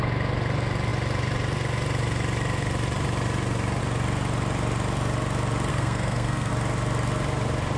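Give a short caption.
12 hp Copperhead surface-drive mud motor running steadily under way, pushing a small duck boat along. The engine note holds even, shifting abruptly a few times where clips are joined.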